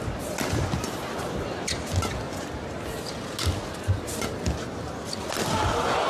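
Badminton rally: rackets strike the feathered shuttlecock with sharp cracks about once a second, about six hits with the loudest near the end, with thuds of footwork between them. In the last second the arena crowd starts to cheer loudly as the rally ends.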